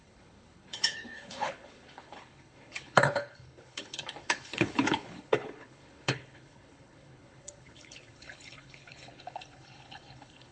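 A run of clinks and knocks of glass and ceramic on a kitchen counter, then coffee being poured from a glass coffee carafe into a ceramic mug in the last few seconds.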